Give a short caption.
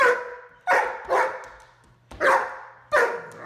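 Doberman puppy barking: six sharp barks in two groups of three.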